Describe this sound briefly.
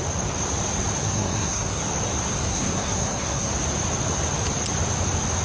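Steady insect chorus.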